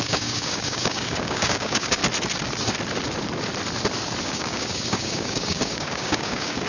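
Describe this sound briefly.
Mercury outboard motor running steadily at speed while towing, with a constant engine drone.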